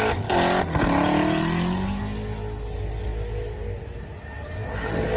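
Supercharged Holden VH Commodore burnout car revving hard with its rear tyres spinning. The revs fall away after about a second and a half, then build again near the end.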